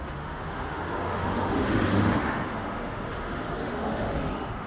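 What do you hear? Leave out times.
Road traffic with a vehicle passing close by.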